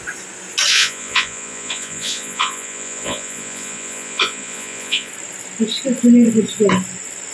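Metal ladle stirring chicken biryani in a metal pot: scattered sharp clinks and light scrapes of metal on metal, about half a dozen spread through.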